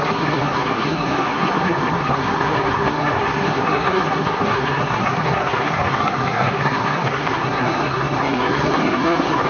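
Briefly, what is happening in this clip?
Shacman tractor head's diesel engine idling steadily, heard up close in the engine bay.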